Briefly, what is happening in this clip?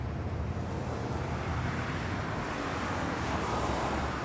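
City traffic noise: a steady low rumble with a vehicle passing.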